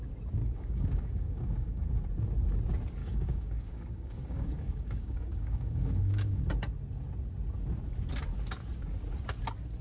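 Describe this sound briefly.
Inside a moving car: a steady low rumble of the engine and tyres on a wet, rutted unpaved road, with the odd knock from the bumps.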